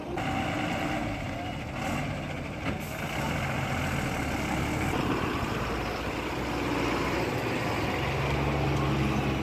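Diesel engine of a large goods truck running steadily at close range, mixed with motorcycle engines in jammed road traffic and the voices of a crowd.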